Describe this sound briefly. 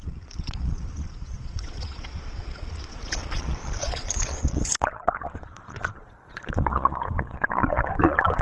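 Muffled sloshing and gurgling of water around a camera held under the surface, with scattered clicks and knocks all through.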